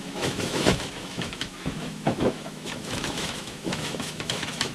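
Hurried rustling of fabric and irregular bumps and knocks as a Santa costume is stuffed into a wicker basket.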